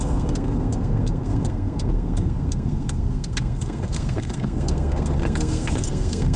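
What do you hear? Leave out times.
Inside a moving Toyota sedan: low engine and road rumble with irregular light clicks and rattles.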